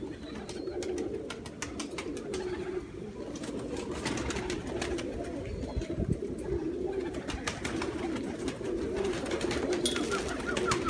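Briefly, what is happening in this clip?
A flock of domestic pigeons cooing continuously, with scattered wing flaps and clatter as birds land and move about.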